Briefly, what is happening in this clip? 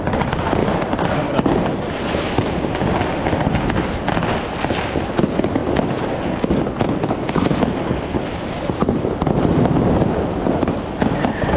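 Fireworks and firecrackers going off all around in a dense, continuous crackle of bangs and pops.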